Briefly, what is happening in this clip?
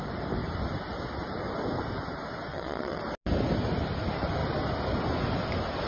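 Ocean surf breaking on a beach, a steady wash of wave noise, with wind buffeting the microphone in low rumbles.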